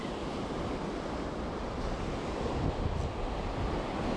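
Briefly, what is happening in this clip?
Ocean surf breaking and washing over shoreline rocks, a continuous rushing roar, with wind buffeting the microphone.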